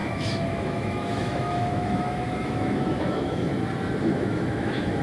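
Diesel passenger train running along the track, heard from inside the carriage: a steady rumble of wheels and running gear, with a whine that rises slowly in pitch as the train gathers speed.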